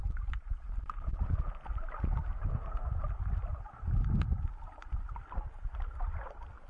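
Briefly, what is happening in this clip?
Muffled underwater water noise on a snorkeller's waterproofed action camera.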